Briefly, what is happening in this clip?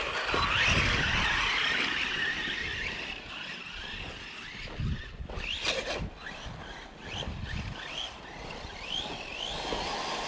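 Arrma Typhon 3S RC buggy's brushless electric motor whining as it is revved up and down again and again, many short rising and falling whines, while the car drives through snow.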